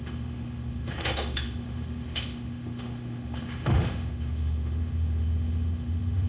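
Kitchen utensil clatter as a plastic spoon scoops stir-fry from a steel wok onto a plate: a few light clicks about one and a half seconds in, then one loud knock a little before halfway, over a steady low hum.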